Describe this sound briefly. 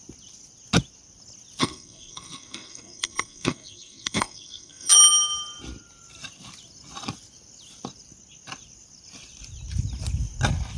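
Hand hoe striking soil in a planting hole: a series of sharp knocks, one of which rings briefly like metal hitting a stone.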